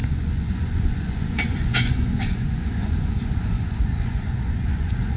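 City street ambience: a steady low rumble of traffic. About one and a half seconds in, a brief cluster of high-pitched sounds cuts through.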